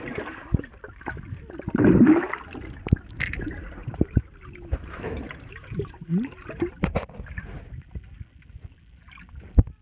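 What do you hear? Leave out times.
Swimming-pool water sloshing and gurgling around a submerged camera, heard muffled, with many sharp knocks and splashes.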